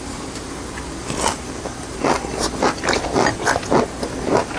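A person chewing a hot mouthful of blanched sea cockle and spinach, making a run of irregular wet mouth clicks that start about a second in.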